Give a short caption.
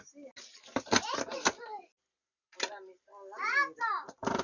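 A toddler's voice babbling and calling out.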